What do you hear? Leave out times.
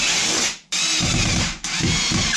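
Cordless drill run in short bursts into a log wall at the flange of an iron pipe shelf bracket, its motor speeding up and slowing down with the trigger.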